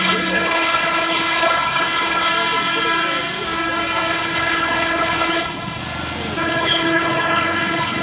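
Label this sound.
vehicle horn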